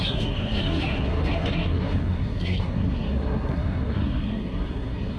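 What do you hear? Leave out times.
Budgerigar chirping in short, scattered calls over a steady low hum.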